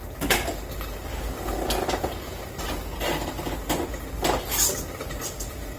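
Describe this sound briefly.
Kitchen handling noises.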